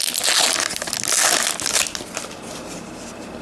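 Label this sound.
card pack wrapper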